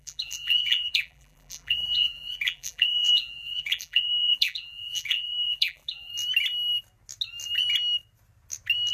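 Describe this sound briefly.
Male ashy tailorbird (prenjak merah) singing: loud, sharp, high chip notes on one repeated pitch, given in quick runs of two or three with short pauses between.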